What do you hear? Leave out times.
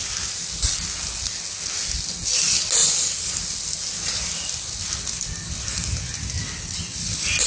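Squid sizzling faintly on a wire grill over charcoal, a thin steady hiss with a few light clicks.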